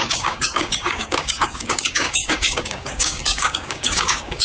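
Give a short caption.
Close-up eating sounds: quick, irregular crackling and clicking as cooked shrimp shells are peeled apart by hand.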